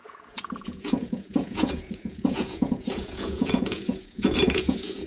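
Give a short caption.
Hand work on the metal parts of an old hydraulic jack: irregular scraping and rubbing with light clicks and clinks.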